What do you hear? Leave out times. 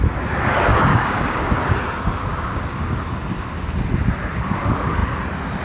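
Road traffic noise from a moving vehicle on a highway: a steady rumble of engine and tyres.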